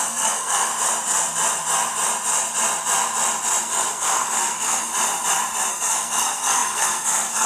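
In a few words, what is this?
model steam locomotive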